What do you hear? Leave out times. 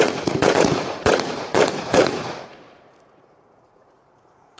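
Route 66 500-gram firework cake firing.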